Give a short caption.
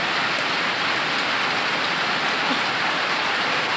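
A steady, even hiss of noise that holds at one level throughout, with no distinct knocks or tones.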